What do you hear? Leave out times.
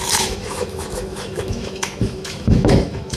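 Close-up eating sounds: chewing and crunchy bites, with fingers mixing rice on a steel plate.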